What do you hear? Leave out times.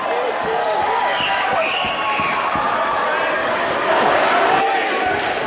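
Crowd chatter filling a school gym, with a basketball bouncing on the hardwood and short high sneaker squeaks during play.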